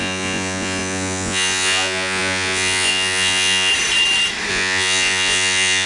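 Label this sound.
angle grinder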